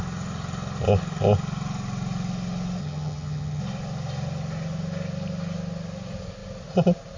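A vehicle engine running steadily nearby, fading out near the end. A few short, loud sounds cut across it: one at the start, two about one and a half seconds in, and a quick pair near the end.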